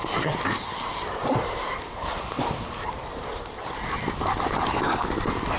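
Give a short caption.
Two retrievers, a curly coated retriever–labrador cross and a Murray River curly coated retriever, playing rough.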